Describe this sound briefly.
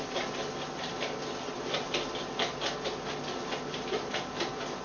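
Pepper mill grinding black pepper over a frying pan, in several short bursts of fast clicking and crackling, over a faint steady sizzle of frying beans and sausages.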